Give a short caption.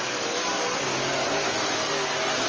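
Dirt-track modified race cars' V8 engines running hard in a heat race. Several engine notes rise and fall over one another as the cars throttle on and off around the oval.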